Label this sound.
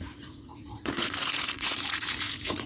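plastic bag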